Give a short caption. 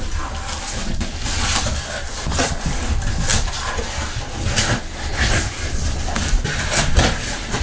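A cardboard shipping box being opened by hand: cardboard flaps pulled back and scraping, with scattered knocks and rustles as an inner box is handled inside it.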